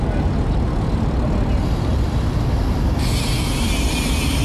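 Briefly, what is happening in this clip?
Road traffic heard from a moving bicycle: a steady low rumble.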